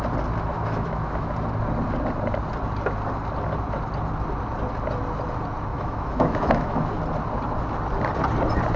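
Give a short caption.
1991 BMY M925A2 6x6 military truck driving off-road, heard from inside the cab. Its Cummins 8.3-litre six-cylinder turbodiesel runs steadily under load. A few knocks from the truck going over bumps come through.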